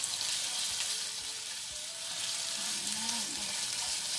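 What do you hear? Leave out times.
Chicken pieces tipped into hot oil in a frying pan, starting a loud sizzle at once, and stirred with a spatula as they fry.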